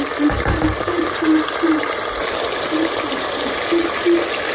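Potatoes in tomato masala frying in a non-stick pot, a steady sizzle with short bubbling pops, as a wooden spoon stirs and scrapes; a few knocks of the spoon about half a second in.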